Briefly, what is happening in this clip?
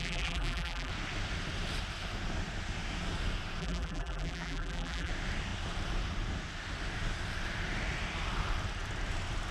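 A car driving on a wet road, heard from inside the cabin: a steady low road rumble with tyre hiss that swells and fades a few times.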